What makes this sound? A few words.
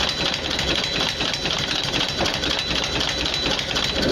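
power hammer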